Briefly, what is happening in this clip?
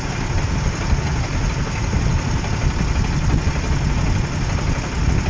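Several Sodi RT8 rental karts' single-cylinder four-stroke engines idling together on the grid in a steady low rumble.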